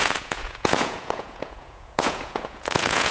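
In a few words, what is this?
fireworks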